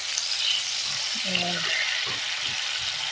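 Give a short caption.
Tofu strips frying in hot oil in a wok, a steady sizzle, while tongs turn the pieces to brown them evenly.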